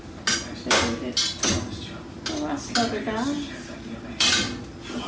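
Kitchen tongs clanking against the side of a stainless steel stockpot while spaghetti is stirred, about six sharp metal knocks at uneven intervals.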